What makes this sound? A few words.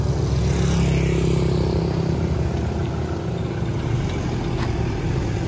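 traffic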